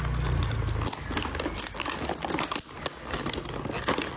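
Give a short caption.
Plastic toy packaging crinkling and rustling as it is handled and opened, with many small clicks and taps.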